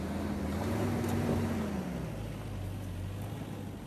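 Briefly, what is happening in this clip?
1998 Suzuki Jimny Wide's 1.3-litre four-cylinder engine pulling hard as the small 4x4 climbs a steep dirt slope past the microphone, with its front wheels slipping for traction.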